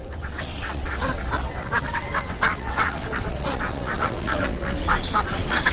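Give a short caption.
A flock of ducks quacking and chattering all at once, many overlapping calls.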